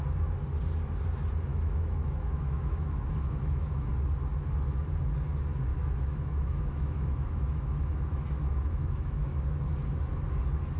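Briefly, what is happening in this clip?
Steady low rumble of kitchen machinery.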